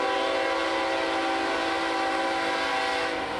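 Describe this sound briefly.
A CSX freight train's diesel locomotive air horn sounds a series of long blasts with short breaks as the double-stack intermodal train passes close by. Under the horn the locomotive engines rumble and the wheels clatter on the rails.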